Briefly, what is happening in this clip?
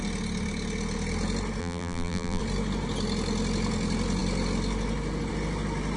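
Mini bulldozer's diesel engine running steadily while it works, its low rumble easing off and coming back a couple of times.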